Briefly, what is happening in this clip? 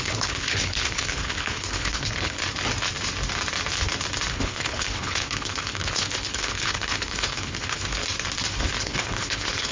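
Fried rice sizzling and crackling in a black wok: a steady fine crackle with scattered louder pops.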